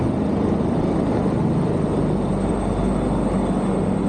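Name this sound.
helicopter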